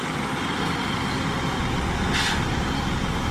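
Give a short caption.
Diesel engines of heavy earthmoving machines running: a dump truck backing up and raising its tipper body to unload soil, with an excavator and bulldozer working alongside. A steady engine hum fades out and returns a few times over the engine noise.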